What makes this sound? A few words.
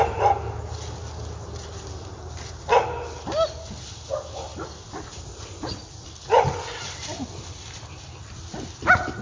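dog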